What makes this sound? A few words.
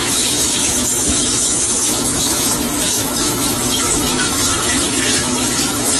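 faucet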